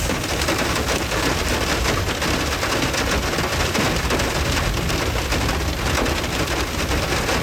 Soundscapes > Nature
rain in car (2)
Was in my car after work and recorded the sounds of the rain hitting from the inside
rain, car, thunderstorm, field-recording, rainstorm, nature, storm